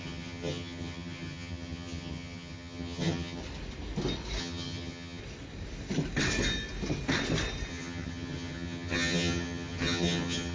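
Freight flat wagons rolling slowly past during shunting, over a steady low rumble. Their wheels clack over a rail joint in pairs about a second apart, three times, with a short metallic ring on the louder clacks.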